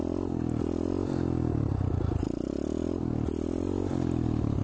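2015 SSR 125cc pit bike's single-cylinder four-stroke engine revving under throttle while riding, its pitch climbing and falling back several times as the throttle is opened and eased.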